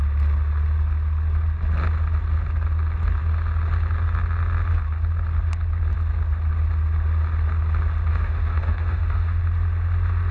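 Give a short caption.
Racing kart engine running hard at speed, heard onboard, with heavy wind rumble on the microphone.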